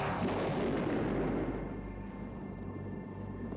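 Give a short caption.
A bomb blows up a motor boat in a chain of heavy explosions.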